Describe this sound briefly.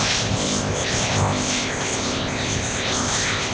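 Modified John Deere pulling tractor of about 2300 hp, its diesel engine held flat out under full load as it drags the weight sled. It makes a loud, steady drone whose pitch wavers only slightly.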